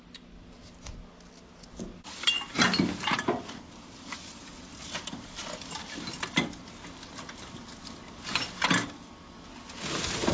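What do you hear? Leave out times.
Intermittent clatter, knocks and clinks of hard junk and parts being handled and tossed aside.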